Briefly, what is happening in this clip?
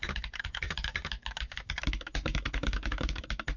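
Fast, continuous typing on an MK870 mechanical keyboard with JWK Black linear switches and DCX keycaps: a dense clatter of keystrokes. The sound alternates between the stock steel-plate build and the polycarbonate-plate build.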